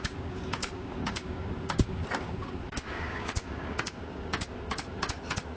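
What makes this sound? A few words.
nail gun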